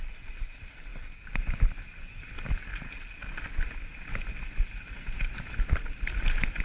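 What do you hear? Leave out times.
Wind buffeting a helmet-mounted camera's microphone, over the rumble, rattle and knocks of a mountain bike riding fast on a rough, rocky track.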